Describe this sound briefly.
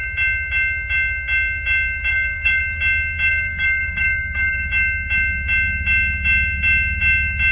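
A railroad grade-crossing bell rings steadily with an even repeating strike while BNSF diesel freight locomotives approach.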